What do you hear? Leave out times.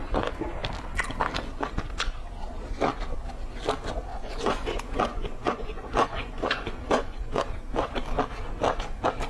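Close-miked chewing of a mouthful of stuffed flatbread.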